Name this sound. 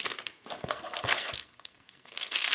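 foil wrapper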